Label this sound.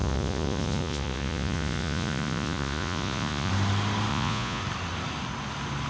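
car engine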